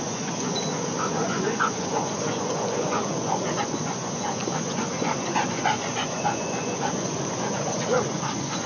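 Dogs play-wrestling, panting, with short scattered vocal noises throughout.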